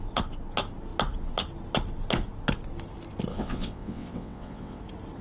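A wooden club hammering the poll of a hatchet driven into a green plum billet to split it: about eight sharp, ringing knocks, roughly two or three a second. The strikes stop about two and a half seconds in, followed by a short clatter as the split halves come apart.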